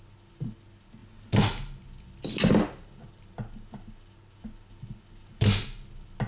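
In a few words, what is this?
desoldering pump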